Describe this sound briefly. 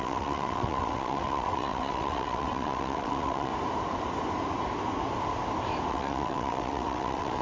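Siemens C651 metro train running, heard inside the car: a steady, unbroken rumble of wheels and motors with a constant mid-pitched hum over it.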